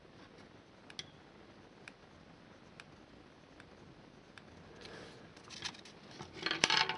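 Pencil pressed hard and rubbed over a milk-carton disc to emboss the outline of the exhaust port and screw holes: faint scattered ticks about once a second, then louder scratching and handling near the end.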